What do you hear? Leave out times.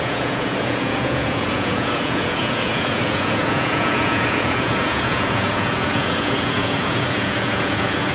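Model train running on its layout track.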